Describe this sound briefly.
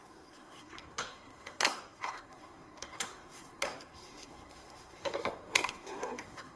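Irregular metal clicks, knocks and scrapes from a screwdriver and loose internal parts against the inside of an outboard gearcase housing as parts are worked loose by hand.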